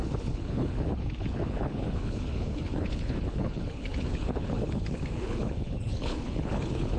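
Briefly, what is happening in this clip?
Wind buffeting an action camera's microphone while riding an electric mountain bike along a dirt trail, mixed with the rumble of the tyres rolling over the dirt. The noise is steady and loud throughout.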